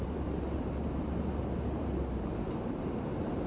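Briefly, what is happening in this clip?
Heavy construction machinery running.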